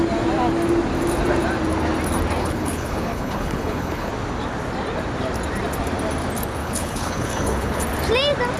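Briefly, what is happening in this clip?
Busy city-street traffic noise, a steady wash of passing cars.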